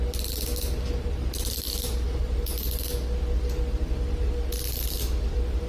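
Pawl of a disassembled air ratchet head clicking over its ratchet teeth as the mechanism is turned by hand, in five short bursts of rapid clicks.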